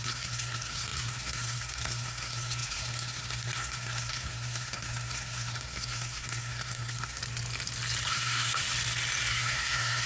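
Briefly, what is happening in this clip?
Chicken drumsticks sizzling in hot olive oil on a grill pan.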